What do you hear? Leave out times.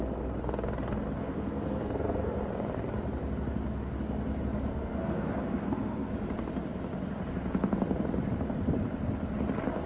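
A formation of military helicopters, AH-64 Apache attack helicopters among them, flying past overhead: a steady rotor chop that slowly grows louder.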